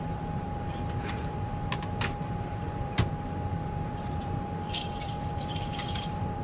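A few sharp metallic clicks and knocks from a metal shipboard bunk being handled, the loudest about two and a half seconds in, then a second or so of light metal jingling like keys about four and a half seconds in. Under it runs the steady hum of the ship's ventilation with a faint constant whine.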